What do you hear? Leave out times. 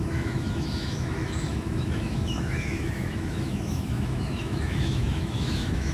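Woodland birds calling: many short calls keep coming over a steady low rumble.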